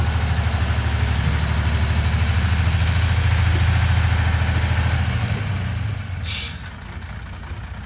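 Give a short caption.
Praga V3S truck's air-cooled six-cylinder diesel engine running loud and steady.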